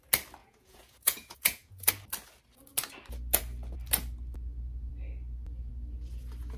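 Scissors snipping flower stems, with stems knocking against a glass vase: about eight sharp clicks over the first four seconds. About three seconds in, a steady low hum starts and runs on.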